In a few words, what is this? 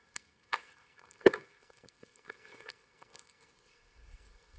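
chicken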